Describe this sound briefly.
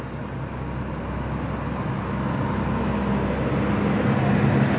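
Background road traffic.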